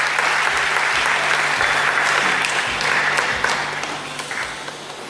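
Crowd applauding, dying down about four seconds in.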